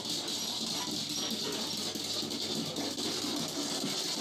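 A small excited dog scurrying about on a wooden floor, its claws making rapid clicking over a steady hissy noise.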